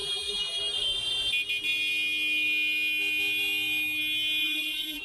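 Vehicle horns honking in crowded street traffic: a long held horn blast of about five seconds, then a shorter one near the end.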